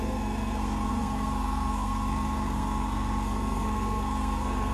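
Vevor "ultra-silent" electric air compressor running steadily as it fills a car tyre through its hose: an even hum with a steady higher tone over it. It is quiet enough to talk or sing over.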